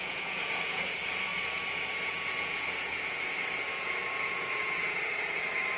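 Homemade belt-driven firewood circular saw with a 600 mm blade and a 4 kW motor, running free with no log in the cut: a steady hum under a high whine whose pitch sinks slowly.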